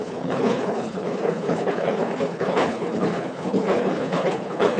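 Continuous rumbling clatter of machinery, with sharp knocks every second or so as iron rods stir and shift the charcoal in a smelting fire.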